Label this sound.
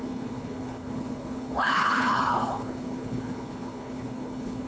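room tone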